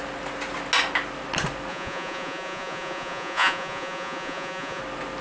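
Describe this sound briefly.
A spoon clinking against a ceramic bowl as sour cream sauce is scooped out.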